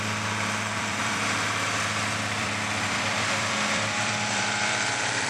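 Farm tractor diesel engine running steadily nearby, a continuous low drone without pauses.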